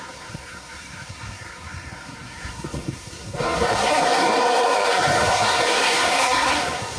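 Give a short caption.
Approaching freight locomotive's multi-chime air horn sounding for a grade crossing.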